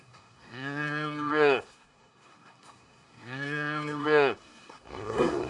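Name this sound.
cow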